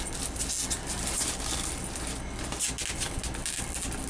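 Plastic shrink-wrap crinkling as it is worked off a journal by hand, in irregular rustles and crackles, loudest about three seconds in.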